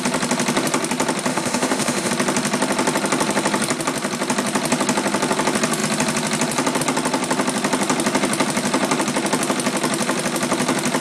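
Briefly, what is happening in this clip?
Small homemade spark-ignition model engine with an articulated connecting rod and a finned air-cooled cylinder, running on propane: a rapid, even train of sharp firing pops that holds steady throughout.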